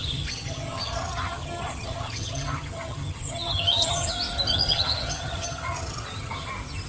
amb - outdoor rooster birds
ambiance, ambience, ambient, background-sound, birds, farm, field-recording, forest, galiza, nature, rooster, soundscape